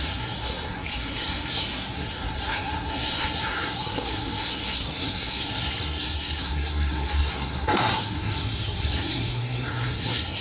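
Outdoor ambience with birds chirping and calling, as a handcart on big spoked wheels is pushed along the road. There are low rumbles now and then and one sharp knock a little past the middle.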